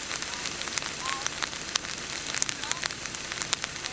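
Steady outdoor hiss with many small crackling clicks scattered through it, and a few faint short chirps now and then.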